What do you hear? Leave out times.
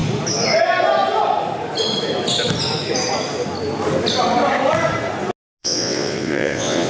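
Live basketball game in a gym: the ball bouncing on the hardwood floor amid players' voices calling out, echoing in the large hall.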